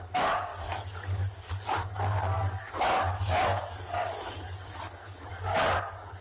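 Puppies yipping and barking in short, sharp calls at irregular intervals, over a steady low hum.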